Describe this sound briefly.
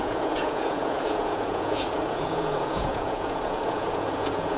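An automatic car wash working over the car, heard from inside the cabin: a steady rush of water spray and wash machinery, with a few light ticks.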